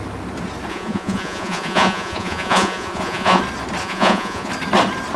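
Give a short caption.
Epson EP-879AW inkjet printer printing a sheet.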